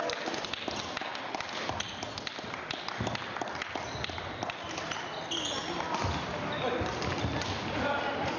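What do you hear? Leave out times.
Badminton rally in a large sports hall: sharp racket strikes on the shuttlecock and quick footfalls on the wooden court floor, irregular and echoing, over a background of voices and play from neighbouring courts.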